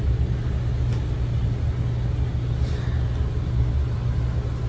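A steady low rumble, with a faint click about a second in and another a little later.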